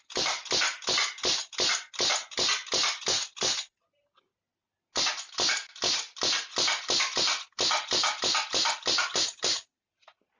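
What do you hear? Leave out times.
Rapid semi-automatic gunfire.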